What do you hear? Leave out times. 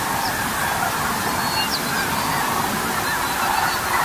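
A large flock of geese calling together, a steady unbroken chorus of many overlapping honks.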